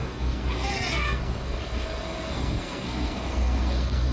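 A stray cat meows once, a single call of about half a second about a second in, over a low steady rumble.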